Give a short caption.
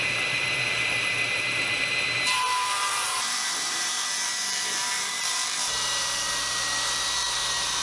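Table saw running and ripping a long oak board along its length, a steady saw whine through the cut. The tone shifts abruptly a few times.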